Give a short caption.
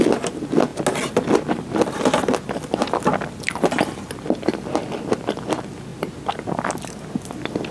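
Close-miked eating sounds of strawberry cream cake: soft chewing and wet mouth clicks, mixed with sharp irregular clicks and scrapes of a metal fork against the plastic cake tray.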